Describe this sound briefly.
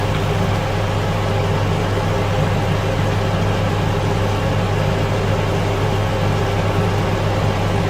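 Steady low hum of a kitchen appliance, with a faint even sizzle from stir-fried udon noodles and vegetables cooking in a frying pan.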